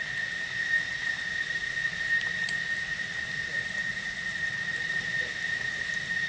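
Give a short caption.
High-pitched whine of F-16 jet engines running at idle on the ground, over a steady rush of engine noise.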